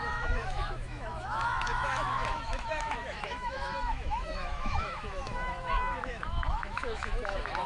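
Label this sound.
crowd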